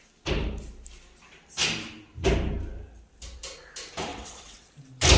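Wardrobe cabinet doors being swung open and shut, giving a series of sharp thuds and knocks, the loudest near the end.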